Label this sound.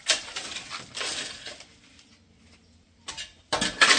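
metal tool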